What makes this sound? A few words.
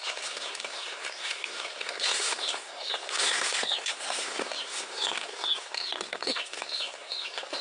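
chicken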